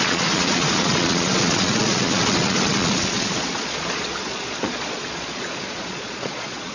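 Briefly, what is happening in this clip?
Water gushing from a bank of many taps into a large bath.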